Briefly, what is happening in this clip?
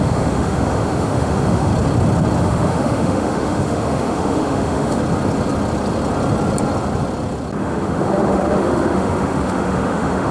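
Brantly B-2B helicopter in flight: its Lycoming four-cylinder piston engine and rotor running steadily.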